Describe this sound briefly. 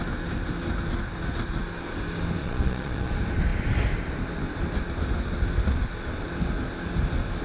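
Motorboat engine running steadily under way, with wind buffeting the microphone and water rushing past the hull.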